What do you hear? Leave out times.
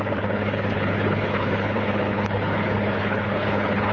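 AS532 Cougar helicopter running on the ground with its rotors turning: a steady turbine and rotor noise over a constant low hum.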